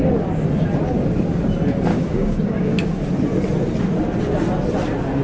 Maastricht, Pays-Bas - Librairy in a church
Boekhandel Dominicanen. A desecrated church is transformed into a vast library and in the apse, to a bar. It's rare enough (and what a decay) to highlight the sound of this kind of place. Walk in the establishment, elsewhere diehard. In 2008, the bookstore was ranked first in the ranking of the ten most beautiful bookstore in the world.